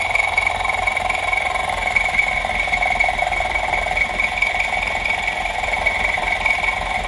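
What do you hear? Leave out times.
Small home-built manual mill's 500 W motor running at low speed while an end mill cuts Uddeholm Sleipner tool steel: a steady whine over the continuous rasp of the cut.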